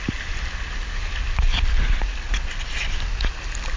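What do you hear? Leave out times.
Pool water lapping and gurgling around a camera held at the surface as it is pushed through the water, over a low rumble. A few sharp knocks from the camera housing.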